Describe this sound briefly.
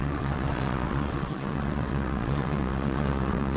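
A car's engine and road noise heard from inside the cabin while driving: a steady low hum.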